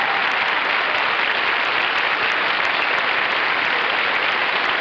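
Studio audience applauding, a steady dense clapping that holds at one level throughout.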